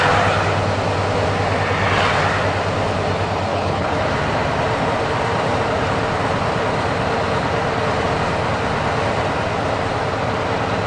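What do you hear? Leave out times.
Scania R500 V8 diesel truck on the move, heard from inside the cab: a steady engine drone under road and wind noise, with a few brief whooshes.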